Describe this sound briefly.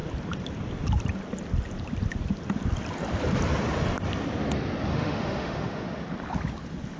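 Ocean surf washing on the shore with wind on the microphone.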